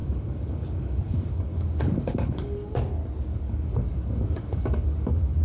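Marinated meat slices being pressed and stacked onto a vertical trompo spit, making soft wet slaps and squishes. A cluster of sharper knocks comes a little past halfway, all over a steady low hum.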